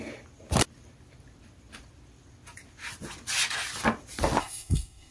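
A single sharp click about a second in, then paper rustling as book pages are handled and turned, with a soft knock near the end.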